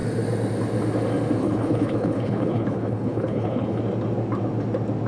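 Cory vacuum coffee maker finishing its drawdown: air hisses and gurgles through the filter as the last coffee is sucked from the upper bowl down the stem into the lower pot, and the vacuum breaks. The hiss starts suddenly, and a few small clicks come near the end.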